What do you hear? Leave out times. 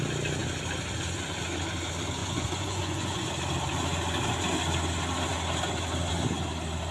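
Kubota rice combine harvester running steadily as it cuts and threshes rice.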